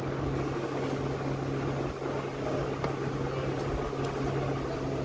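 Steady low mechanical hum with a hiss, with a few faint clicks.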